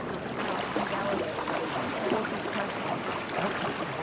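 Water washing and splashing along the hull of an outrigger dugout canoe as it is paddled, a steady splashing rush with paddle strokes dipping in.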